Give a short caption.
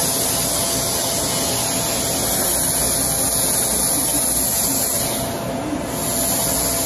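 Dental straight handpiece spinning a white abrasive wheel, grinding down a small piece held in the fingers.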